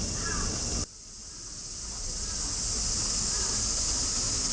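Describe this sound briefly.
Summer insects shrilling in a dense, steady high band over low background noise.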